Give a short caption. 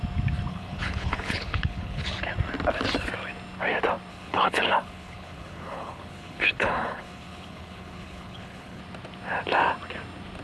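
Hushed, whispered voices in short bursts, over a faint steady low hum.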